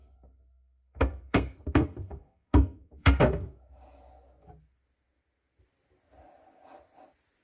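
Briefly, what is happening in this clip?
Claw hammer striking wooden shelf strips inside a kitchen cabinet.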